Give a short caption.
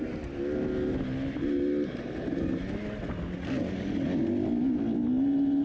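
Dirt bike engine running hard on a trail ride.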